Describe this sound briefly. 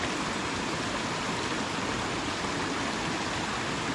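Steady rush of river water pouring and splashing over a line of rocks in a shallow riffle.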